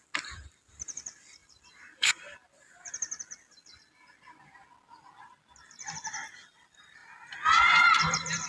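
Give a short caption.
Birds chirping in short, high, repeated trills.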